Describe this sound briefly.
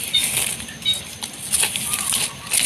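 Glossy plastic ribbon crinkling and rustling as fingers fold and weave the strips, with frequent sharp crackles.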